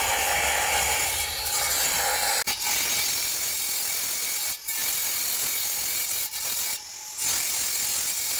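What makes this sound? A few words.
angle grinder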